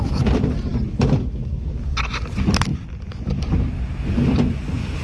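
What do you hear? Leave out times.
Rumbling and knocking of a river-rapids raft ride on the move, with rushing water and frequent knocks close to the action camera's microphone.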